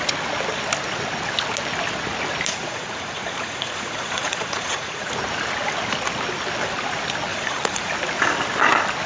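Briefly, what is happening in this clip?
Low, steady rush of a creek, with scattered small clicks and rustles of people eating off plates and foil.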